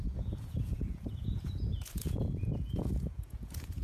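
Footsteps and brushing through dry woodland undergrowth, leaves and twigs crackling irregularly, with a sharper snap about two seconds in and another near three seconds. A steady low rumble on the microphone runs under it.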